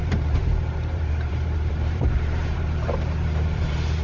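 A steady low mechanical hum, like an engine or motor running, with one sharp knock about two seconds in and a few faint clicks.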